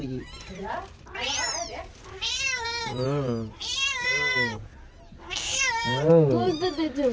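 Mother cat meowing over her newborn kittens: a string of drawn-out calls that rise and fall in pitch, some high and some lower, coming in about six bouts with short pauses between them.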